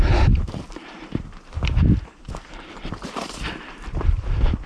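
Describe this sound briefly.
Footsteps of a person walking over stony, ploughed ground, a steady run of crunching steps.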